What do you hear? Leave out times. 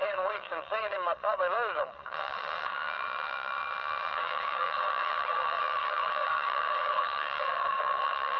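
Voices over a CB radio receiver, narrow-band and hard to make out, over a constant static hiss.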